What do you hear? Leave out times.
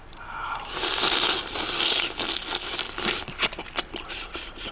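Close-miked eating of stewed flower crab.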